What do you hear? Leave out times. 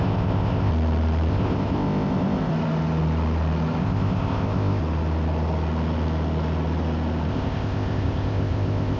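Cessna 172's piston engine and propeller droning steadily at climb power just after takeoff, heard from inside the cabin.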